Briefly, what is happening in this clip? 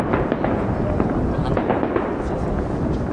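A fireworks display.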